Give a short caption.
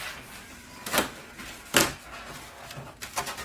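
Box cutter slicing through a white board to cut out a circle.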